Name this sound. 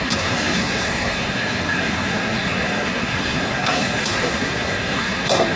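stir-frying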